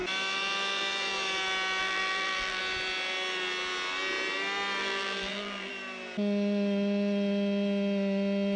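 Handheld electric planer running steadily with a whining motor as it shaves a log. About six seconds in it gives way to a louder two-stroke chainsaw held at steady high revs.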